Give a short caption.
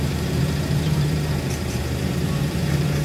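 DART light rail train approaching and pulling into a station.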